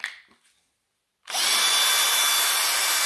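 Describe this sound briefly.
Bosch GSR10.8V-LI 10.8 V cordless screwdriver's motor and gearbox running free at speed on its rebuilt lithium battery pack.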